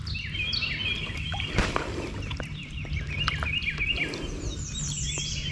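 Wild songbirds singing, a steady run of quick, high chirps and short trills. A single knock sounds about two seconds in.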